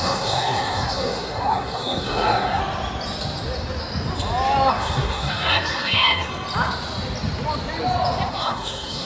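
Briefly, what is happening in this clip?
Basketball game in a large gym: a ball bouncing on the hardwood court, sneakers squeaking now and then, and players and onlookers calling out, all echoing in the hall.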